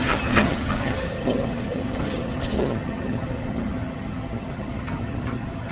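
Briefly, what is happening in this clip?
Volvo demolition excavator's diesel engine running steadily under load, while its hydraulic crusher jaws crunch and crack concrete rubble in repeated bursts.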